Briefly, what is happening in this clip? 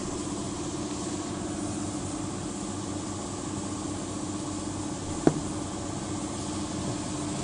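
Makita TD002G 40V XGT brushless impact driver driving screws into a wooden board.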